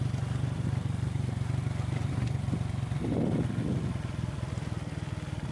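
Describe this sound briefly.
Small motorcycle engine running at a steady speed, with repeated gusts of wind buffeting the microphone.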